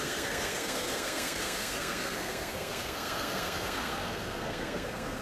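Small waves breaking and washing up on a sandy shore, swelling a little about a second in, with some wind on the microphone.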